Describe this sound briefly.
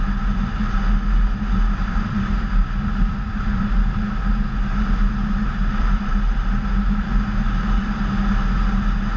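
A BMW K1600GTL touring motorcycle cruising at a steady speed: wind rush over the microphone mixed with the inline-six engine's drone, even and loud throughout, without revving or gear changes.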